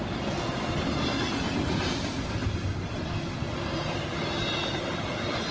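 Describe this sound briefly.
Florida East Coast freight train's double-stack container cars and autorack cars rolling past at a grade crossing: a steady rumble of steel wheels with repeated clicks over the rail joints, and a steady tone held above it.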